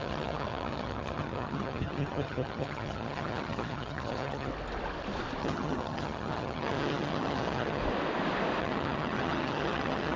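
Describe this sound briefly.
Rushing whitewater splashing around a kayak running river rapids, with wind noise on the microphone.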